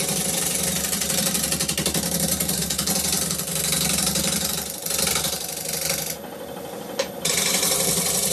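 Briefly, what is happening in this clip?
Gouge cutting a spinning honey locust bowl blank on a wood lathe: a steady scraping cut over the lathe's motor hum.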